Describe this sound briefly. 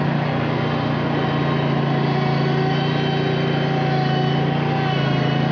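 Kohler engine of a zero-turn mower running steadily at its 3600 RPM fast setting with the mower deck off, the governor opening and closing the throttle to hold the speed as the load changes on a hill.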